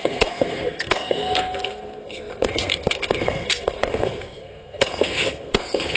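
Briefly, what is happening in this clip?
Glock 19 Gen 4 pistol firing 9mm shots in quick strings, with steel target plates ringing where they are hit.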